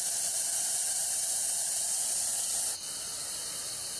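Eastern Russell's viper (Daboia siamensis) hissing: a loud, long hiss that drops suddenly to a quieter hiss about three seconds in.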